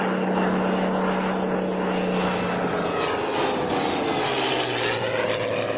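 Allison V-12 piston engine and propeller of a WWII Bell fighter in a low fly-past, a steady drone whose pitch drops as the aircraft passes close by about four seconds in.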